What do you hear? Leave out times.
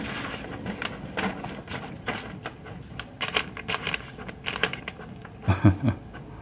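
Irregular rustling and crinkling of paper as cats paw at and pull printed sheets from an inkjet printer's output tray.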